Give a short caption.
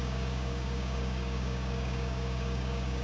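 Compact tractor's engine running at a steady speed as the tractor drives along, heard from the driver's seat.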